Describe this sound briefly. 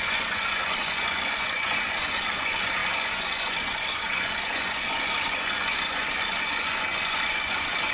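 Borewell drilling rig running as it drills: a steady mechanical drone with a rattle and a strong hiss, unchanging throughout.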